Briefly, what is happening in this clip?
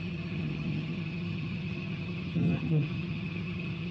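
Quick 957DW+ hot air station's handpiece blower running steadily on its maximum fan setting with the nozzle removed: an even rush of air with a low hum.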